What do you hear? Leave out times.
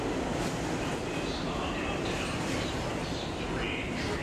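New York City subway train moving along the platform track, running loud and steady.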